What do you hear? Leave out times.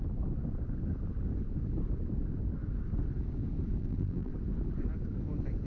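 Wind rushing over the microphone of an action camera in flight under a tandem paraglider: a loud, steady low rumble.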